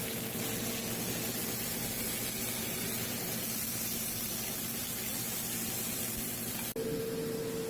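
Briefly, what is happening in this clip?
Steaks sizzling in a hot ridged grill pan: a steady frying hiss, with a few brief knocks.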